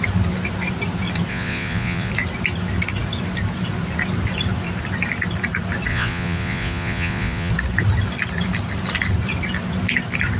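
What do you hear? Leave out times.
A cat eating wet chicken pâté from a glass plate: many small, irregular wet smacks and licks as it chews and laps.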